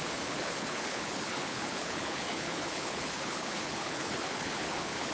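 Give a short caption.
Steady rush of whitewater rapids: a river churning through large standing waves.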